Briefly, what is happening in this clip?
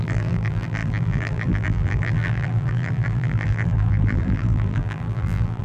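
Ducks quacking, a long string of quick short calls, over a steady low hum.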